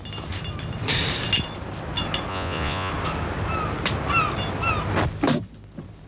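Gulls calling, a handful of short falling cries, over a steady low rumble and hiss of harbourside background noise.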